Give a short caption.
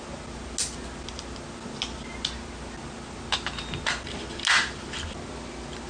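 Small sharp plastic clicks and snaps, about eight, as a Kato N scale E233 model train car is fitted back together.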